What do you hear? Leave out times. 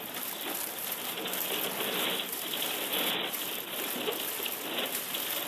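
Dense crackling texture made from a recording of thawing pond ice sheets cracking and breaking over a rock, computer-processed into a granular spray of tiny clicks that sounds like rain.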